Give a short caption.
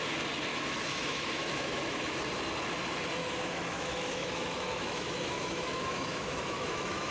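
Boeing 737-200's Pratt & Whitney JT8D jet engines running.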